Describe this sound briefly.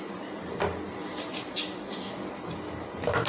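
Kitchen knife slicing a potato held over a plate, the blade clicking and scraping against the plate in irregular taps.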